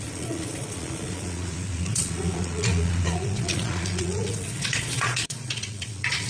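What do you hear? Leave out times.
Mustard seeds sizzling in hot oil in a steel pan as they are tempered, starting to pop.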